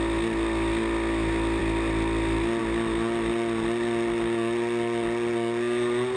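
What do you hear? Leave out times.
A giant-scale RC plane's 40cc CRRC two-stroke gas engine and propeller running steadily in flight, heard from on board.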